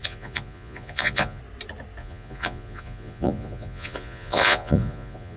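Small metallic clicks and clinks as a cutting tool is loosened and lifted out of a mini lathe's four-way tool post, with one sharp, ringing metal clink about four seconds in.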